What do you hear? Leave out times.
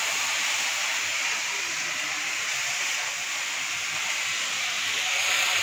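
Chopped ivy gourd sizzling steadily in oil in a frying pan on the stove, half-cooking over a low flame.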